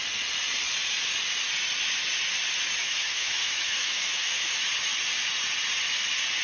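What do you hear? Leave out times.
Compressed air hissing steadily through a pneumatic vacuum brake bleeder as it sucks fluid and air out of an opened brake caliper bleed screw.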